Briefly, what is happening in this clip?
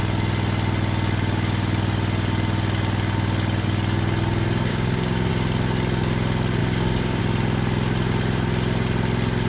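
Huskee (MTD) lawn tractor's 22 hp Briggs & Stratton V-twin being cranked by its starter off a jump starter, since the battery is dead.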